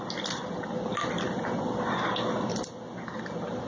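Snow crab leg shell being cracked and the meat picked out by hand at close range: a few sharp cracks, the loudest about a second in, over soft squishy picking and chewing.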